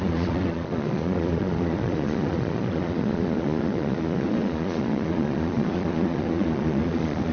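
Steady low rumble of aircraft and airport machinery heard from inside a jet bridge while boarding, with a few faint clicks of movement over it.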